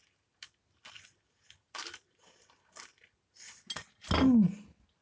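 Biting into and chewing a chicken tikka pastry slice, with short soft crunches of the pastry. About four seconds in, a short hummed 'mm' falling in pitch, the loudest sound.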